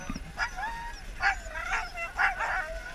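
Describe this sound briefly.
Harnessed sled huskies whining and yelping, many short calls rising and falling in pitch and overlapping one another.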